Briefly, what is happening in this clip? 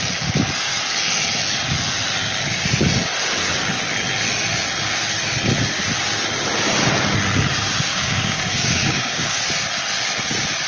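Honda HHH36 AXB petrol hedge trimmer running at high revs, its blades cutting through a dense hedge: a steady, high-pitched buzz.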